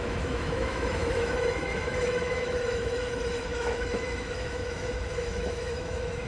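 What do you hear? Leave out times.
Amtrak California Zephyr passenger train passing at speed.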